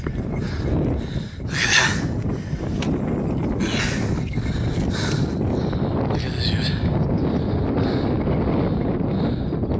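Wind buffeting the microphone, a steady low rumble, with a few brief scuffing sounds about two, four and five seconds in.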